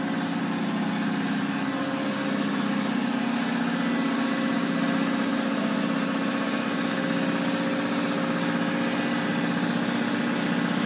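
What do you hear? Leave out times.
Hwacheon Hi-Tech 700 CNC lathe powered up and running, a steady machine hum with several steady tones.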